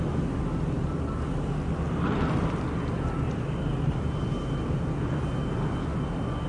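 Steady low rumble of a large container ship and its escorting tug under way in the harbour, heard from the shore, with a faint steady high tone over it.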